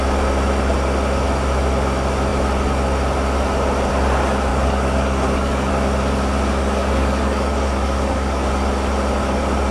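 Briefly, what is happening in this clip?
Triumph Explorer motorcycle's three-cylinder engine running at a steady, even pace while riding, mixed with a continuous rush of wind and road noise. There are no changes in revs.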